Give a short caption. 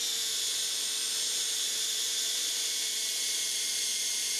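Electric drill with a foam polishing pad running steadily at low speed, buffing metal polish into an oxidised plastic headlight lens. A steady motor whine whose pitch sags slightly now and then as the pad is pressed on the lens.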